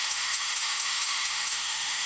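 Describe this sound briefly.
Battery-operated 1960s Bandai tin Volkswagen convertible toy running while held off the ground.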